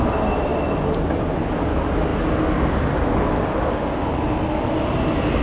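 Steady low vehicle rumble with a haze of noise, cutting off abruptly near the end.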